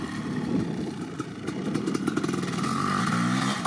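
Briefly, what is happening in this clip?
1990 Kawasaki KX500's single-cylinder two-stroke engine, running through an FMF Gnarly pipe and Pro Circuit R-304 silencer, revving up hard and dropping back again and again as the bike is ridden over dirt jumps and wheelied. The sound breaks off suddenly several times between takes.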